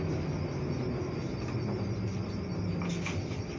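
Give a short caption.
Interior of a moving trolleybus: low hum and road noise, a steady high electric whine, and frequent sharp clicks and rattles from the body and fittings over the road.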